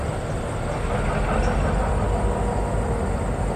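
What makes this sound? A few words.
locomotive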